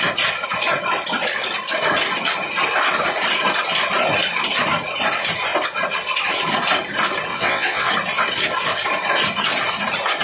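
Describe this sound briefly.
Hail pelting down: a steady, dense clatter of countless small hailstone impacts.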